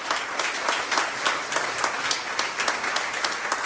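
Audience applauding: many people clapping steadily together, loud and dense.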